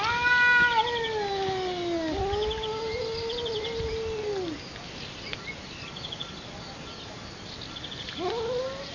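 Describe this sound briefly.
Cats in a face-off yowling at each other: five faint, drawn-out caterwauls that rise and fall in pitch, the first two back to back.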